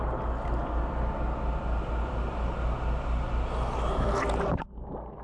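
Steady sloshing and rushing of pool water, with one sharp knock a little over four seconds in, after which the water noise briefly drops.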